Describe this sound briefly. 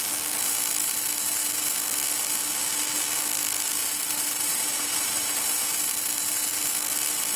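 Welding arc of an HK-11W automatic pipe welding tractor burning continuously on a pipe joint: a steady hiss with a constant hum under it and no breaks.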